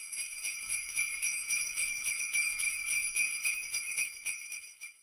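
Sleigh bells shaken in a steady rhythm, their high jingling cutting off sharply about four and a half seconds in. A different steady pitched sound then swells in near the end.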